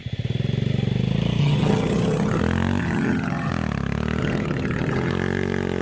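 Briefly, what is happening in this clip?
Motorcycle engine running.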